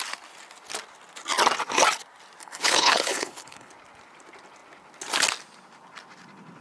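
Leafy branches rustling and scraping right against the camera in five short bursts, the loudest about one and a half and two and a half seconds in.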